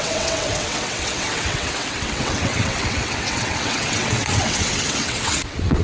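Rain falling steadily onto flooded brick paving, an even hiss of drops and splashing water. About three quarters of the way through it cuts off abruptly into low, uneven rumbling and knocks on the microphone.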